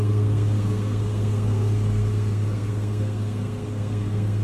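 Steady low mechanical hum, one even droning tone with a few higher overtones that holds unchanged throughout.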